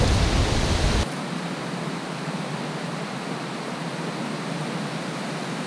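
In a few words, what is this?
wind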